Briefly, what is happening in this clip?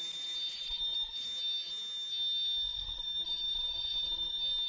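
Disposable mask making machine running on a test cycle.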